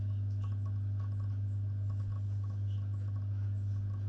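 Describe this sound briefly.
Steady low electrical hum of running aquarium equipment such as a pump, unchanging throughout, with a few faint scattered ticks.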